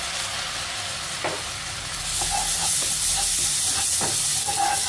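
Salted duck egg yolk frying in a nonstick wok, sizzling and bubbling as fish sauce is added. The sizzle grows louder about two seconds in, while a plastic spatula stirs and scrapes the pan, with a few sharp scrapes.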